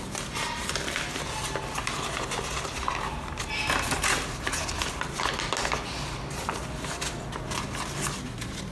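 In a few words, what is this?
paper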